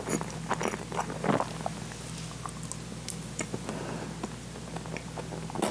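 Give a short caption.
Close-miked wet chewing and mouth smacks of eating very soft, custardy French toast with whipped cream, a steady stream of small clicks.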